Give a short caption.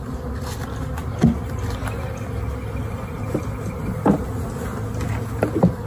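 Honeybees buzzing steadily around an open hive, with a scattering of sharp wooden knocks and clicks as comb frames are set into the wooden hive box and pushed together.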